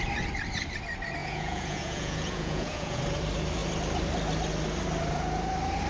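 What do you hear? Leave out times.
Go-kart engine heard from on board, running hard.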